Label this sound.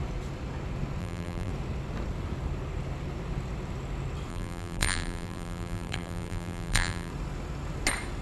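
hammer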